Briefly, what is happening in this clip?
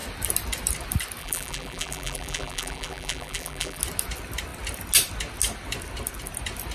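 Binchotan charcoal crackling as it heats and catches: irregular sharp pops and ticks, a few louder than the rest, over a low steady rumble.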